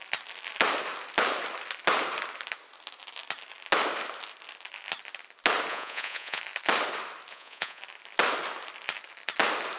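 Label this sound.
fireworks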